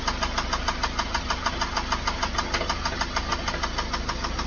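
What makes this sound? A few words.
car engine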